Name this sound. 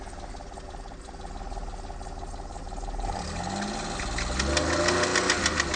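car engine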